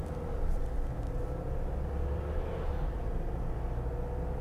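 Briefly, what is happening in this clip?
Mercedes-Benz B 200 d (W247) driving at a steady speed, heard from a camera mounted on its body: an even low rumble of road and wind noise with a steady tone running through it.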